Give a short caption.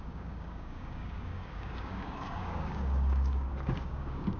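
Road traffic on a highway running close by: a steady rumble of passing cars.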